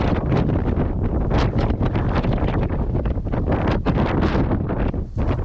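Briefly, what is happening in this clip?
Strong wind buffeting the camera microphone, a loud, low noise that rises and falls unevenly with the gusts.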